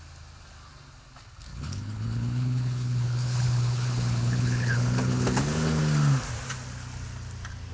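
Ford Explorer SUV engine running low for about two seconds, then revving up as the vehicle drives into a muddy puddle, with water splashing during the crossing. The engine revs up and back down once more about five and a half seconds in as it climbs out, then runs lower before building again near the end.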